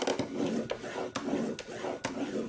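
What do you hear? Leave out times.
A paper trimmer's scoring blade scoring cardstock.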